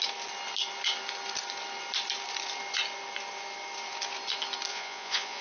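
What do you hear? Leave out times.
Repeated clinks and knocks as prismatic LiFePO4 battery cells and metal parts are handled and set into a steel frame. Faint steady tones are held in the background.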